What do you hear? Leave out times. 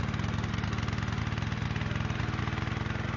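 Single-cylinder diesel engine of a two-wheel hand tractor running steadily under load while it tills wet paddy mud. The pitch shifts slightly a few times.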